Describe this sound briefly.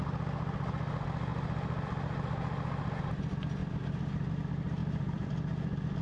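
Craftsman GT3000 lawn tractor engine running at a steady speed.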